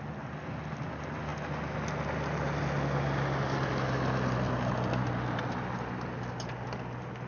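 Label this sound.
light aircraft engine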